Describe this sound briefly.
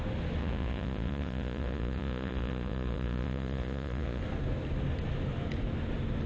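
A steady engine drone with a low hum that holds evenly, heard over a rumble of wind and water.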